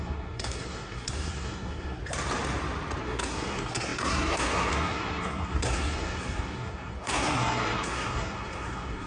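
Badminton rally: rackets striking the shuttlecock in a string of sharp smacks about a second apart, each ringing on in the echo of a large sports hall.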